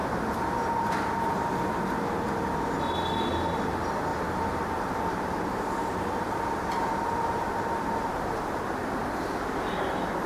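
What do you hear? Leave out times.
Steady background noise of a room.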